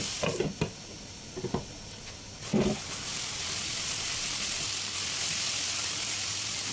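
Diced sweet peppers, courgettes, onion and garlic sizzling in olive oil in a frying pan. A few light clicks come in the first seconds. After a knock about three seconds in, the sizzle runs steady.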